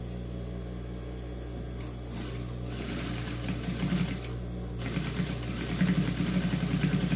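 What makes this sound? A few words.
sewing machine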